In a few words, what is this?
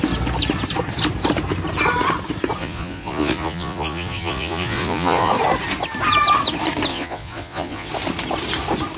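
chicken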